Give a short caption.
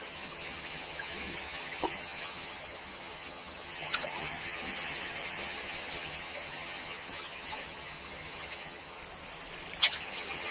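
The Najerilla river flowing: a steady rush of water, with a few short sharp clicks or splashes over it.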